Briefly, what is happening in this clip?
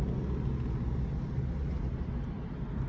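Steady low rumble of a moving car's engine and tyres on the road, heard from inside the cabin, with a steady hum in it.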